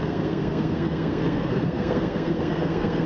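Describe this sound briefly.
Motorcycle engine running at a steady cruise, its drone holding one pitch, under loud wind rush on the bike-mounted microphone.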